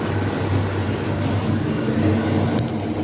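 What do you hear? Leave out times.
A pot of whole chicken boiling in water on a gas burner: a steady rushing hiss over a constant low hum.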